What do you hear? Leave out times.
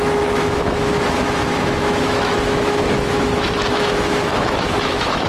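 Tour boat's engine running with a steady hum, heard from the back of the boat, with wind rushing over the microphone.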